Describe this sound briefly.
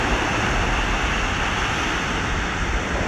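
Ocean waves washing in, with wind on the microphone: a steady rushing noise that slowly swells and eases.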